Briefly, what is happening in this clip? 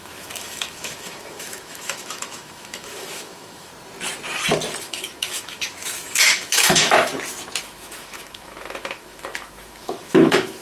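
Craft tools and materials being handled on a table.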